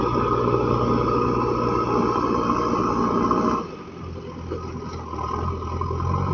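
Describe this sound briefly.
JCB 3DX backhoe loader's diesel engine running steadily as the machine drives over rough dirt.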